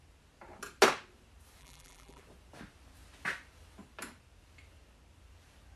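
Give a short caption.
Small metal engine parts and tools being handled on a workbench.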